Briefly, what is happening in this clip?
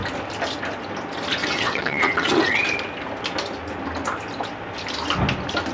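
Liquid glaze poured from a plastic bowl over a large bisque-fired moon jar.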